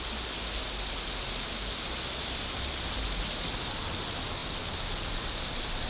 埔里鎮桃米里, Nantou County - Below the viaduct
Below the viaduct, The sound of water streams, Traffic Sound, Bird calls
Nantou County, Taiwan, 30 April